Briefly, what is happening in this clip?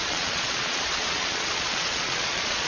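Steady, even hiss of static on a television broadcast's sound track while only a colour-bar test pattern is on air.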